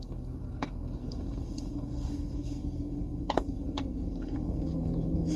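A person chewing a mouthful of food, with a few soft mouth clicks, over a faint steady low hum.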